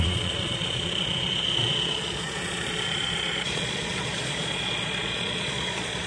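Electric motor and belt-driven rotating drum running steadily, a mechanical rumble with a high whine over it. A short thump comes right at the start.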